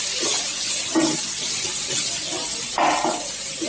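Sliced onions and green chillies sizzling in hot coconut oil in a frying pan, with a spatula stirring and scraping against the pan every couple of seconds.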